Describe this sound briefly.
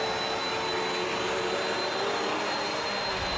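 Bissell CleanView Swivel Pet upright vacuum running steadily on carpet.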